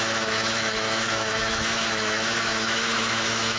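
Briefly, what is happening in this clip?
Gas-powered stick blade edger running at high throttle as it edges along a sidewalk.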